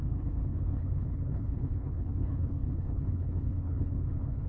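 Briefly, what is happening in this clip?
Car driving on the road: steady engine and tyre noise.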